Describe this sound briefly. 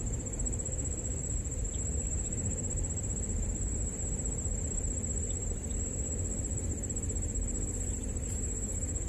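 Insect trilling on one high, unbroken note over a steady low rumble.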